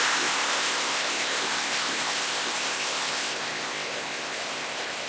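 Small waterfall spilling over a rocky ledge into a pool: a steady, loud rush of falling water, dropping a little in level about three and a half seconds in.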